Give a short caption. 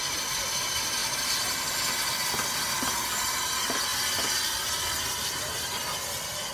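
Small narrow-gauge steam locomotive running light, hissing steam as it moves along the rails.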